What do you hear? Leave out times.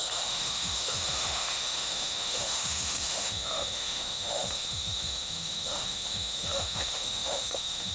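Spiced pork pieces frying in oil in an iron karahi.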